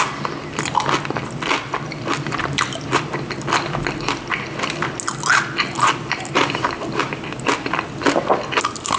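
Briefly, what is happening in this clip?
Close-miked eating: crunchy bites into crispy fried food and steady wet chewing.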